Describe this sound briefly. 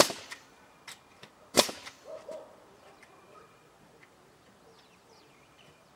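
Pneumatic nail gun driving nails into a pine timber frame.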